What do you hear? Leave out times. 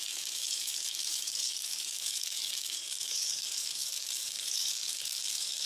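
Skewered whole shrimp sizzling faintly on a hot stone over a wood fire, with scattered small pops.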